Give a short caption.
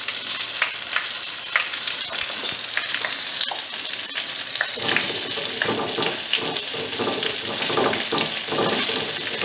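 Flour-coated chicken pieces frying in hot oil in a pan: a steady high sizzle with crackling.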